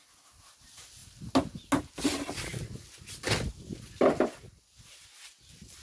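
Handling of plastic buckets and tubs holding pig-feed ingredients: a few sharp knocks and clatters, the loudest nearly four and a half seconds in, with scraping and rustling between.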